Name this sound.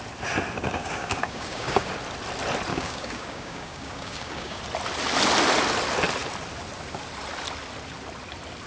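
water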